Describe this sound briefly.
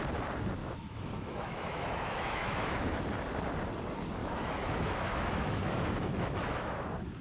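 Electric KTM Freeride dirt bike ridden at speed, heard from a helmet camera.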